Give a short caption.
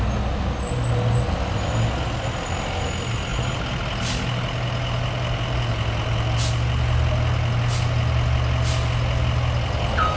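A 1991 Seagrave fire engine running.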